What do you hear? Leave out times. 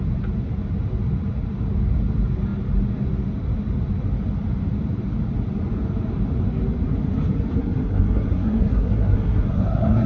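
Airbus A320neo turbofan engines heard from a cabin seat beside the engine.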